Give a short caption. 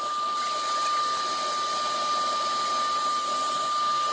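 CNC router spindle engraving MDF.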